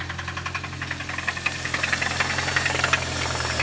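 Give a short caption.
Toyota Celica engine idling with a loud, rapid knocking rattle over its steady hum.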